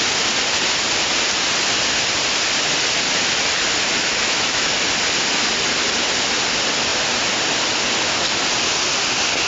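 Steady rushing of falling water from a waterfall, an even hiss with no breaks or changes.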